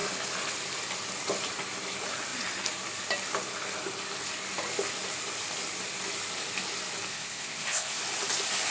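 Chicken curry masala sizzling in hot oil in a pot while a wooden spatula stirs it, with a few short scrapes and knocks of the spatula against the pot. The masala is being fried on high heat until the oil separates. The sizzle grows a little louder about seven and a half seconds in.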